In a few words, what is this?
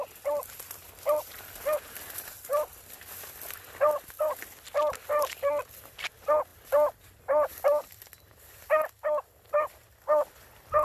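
dog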